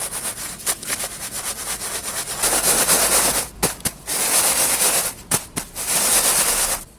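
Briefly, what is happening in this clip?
Dry sand being sifted through a woven bamboo basket: a continuous scratchy rustle of grains rubbing over the weave and falling onto the pile.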